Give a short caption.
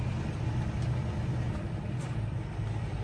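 Semi truck's diesel engine running, heard from inside the cab while the truck moves slowly.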